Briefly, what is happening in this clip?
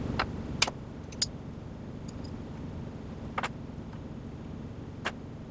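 Small metal parts and a screwdriver clicking and clinking against an aluminum plate, in scattered single clicks, as screws are set and turned by hand.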